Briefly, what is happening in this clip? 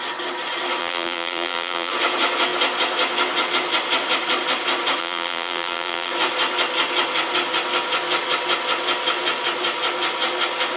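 Serdi 100 valve-seat machine's spinning cutter taking a 70-degree inside cut in a newly installed exhaust valve seat of a cast-iron Pontiac 455 cylinder head.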